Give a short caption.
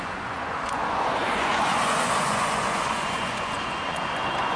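Boeing 777-300ER's twin GE90-115B turbofan engines at takeoff power as the airliner makes its takeoff roll.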